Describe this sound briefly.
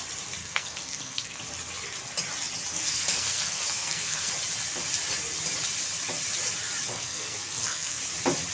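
Chopped onions sizzling as they fry in hot oil in a metal kadai. A spatula stirs them.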